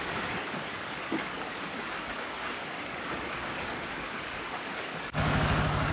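Steady rain falling, an even hiss. About five seconds in it cuts off abruptly, and a louder, steady low drone with a fast, even pulse takes over.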